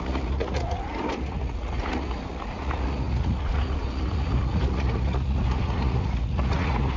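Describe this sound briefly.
Electric mountain bike descending a gravel trail: tyres rolling and crunching over gravel, the bike rattling over bumps, and wind buffeting the microphone. A few brief squeaks come through.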